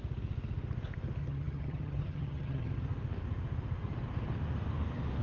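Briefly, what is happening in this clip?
Small automatic scooter's engine running steadily as it rides along a road, with a constant low rumble of engine and road noise.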